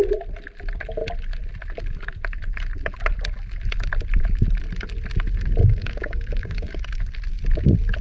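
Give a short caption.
Water heard underwater through the camera's waterproof housing: low gurgling and sloshing, with short warbling bubble tones.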